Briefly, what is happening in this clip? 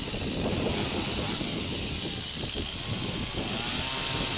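Two-stroke chainsaw cutting into the top of a log section during chainsaw carving: the engine runs throughout, its pitch falling back and climbing again as the saw eases off and bites into the wood.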